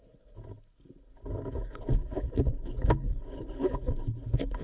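Underwater handling noise: after a quiet, low rumbling start, a dense run of knocks, clicks and rubbing begins about one and a half seconds in as gloved hands and the speargun grapple with a freshly caught fish close to the camera.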